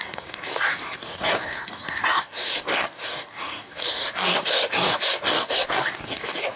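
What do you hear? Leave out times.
A man eating noisily from a pan of mutton curry: slurping from a ladle, sucking and lip-smacking on bones, with quick clicky mouth noises. Several short, loud exclamations break in.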